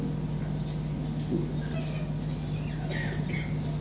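A steady low hum runs under a pause in the play, with a few faint, short high chirps about two to three and a half seconds in.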